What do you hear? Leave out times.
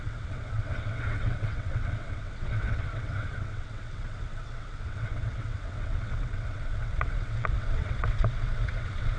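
Wind buffeting the microphone of a helmet-mounted camera on a moving mountain bike, a steady low rumble.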